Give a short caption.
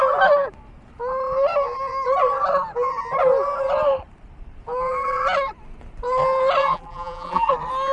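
White domestic geese honking over and over, one call following another with brief pauses.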